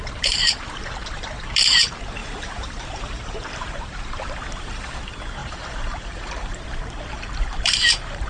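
Smartphone camera shutter sound, three times: about half a second in, again a second later, and near the end. Under it, the stream trickles steadily.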